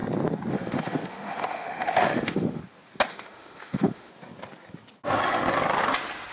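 Skateboard wheels rolling over rough concrete, then two sharp clacks of the board about three and four seconds in. After an abrupt cut about five seconds in, a louder steady rolling and scraping noise from a skateboard.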